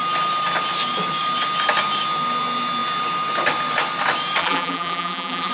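A steady high-pitched whine with scattered sharp clicks and taps, the loudest a quick run of four about three and a half seconds in.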